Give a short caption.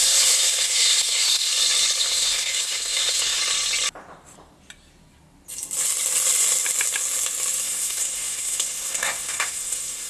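Slivered garlic frying in oil in a stainless steel pot: a steady sizzle.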